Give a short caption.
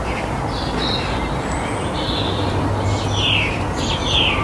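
Wild birds chirping on and off over a steady outdoor background hiss.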